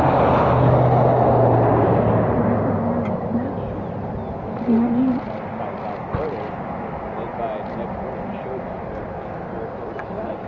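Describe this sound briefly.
A motor vehicle driving past.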